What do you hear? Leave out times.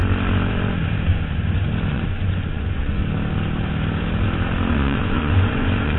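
Off-road vehicle engine under way on a dirt trail, heard from the rider's helmet. Its pitch rises and falls repeatedly as the throttle opens and closes through the gears.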